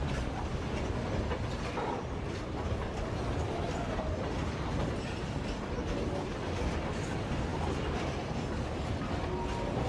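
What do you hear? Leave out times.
BOXN freight wagons rolling slowly past, wheels rumbling and clacking over the rail joints.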